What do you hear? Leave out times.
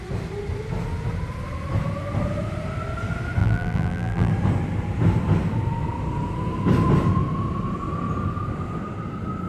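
Tokyo Metro 17000 series train pulling away, its Hitachi full-SiC MOSFET VVVF inverter and sealed 8-pole permanent-magnet motors whining in two tones that rise steadily as it accelerates. Under it runs a wheel-on-rail rumble with a few sharp clanks.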